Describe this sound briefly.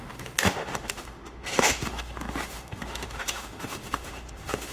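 A product box being opened and its packaging handled: a run of clicks, knocks and crinkling.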